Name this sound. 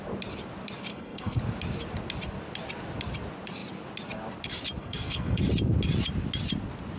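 knife sharpening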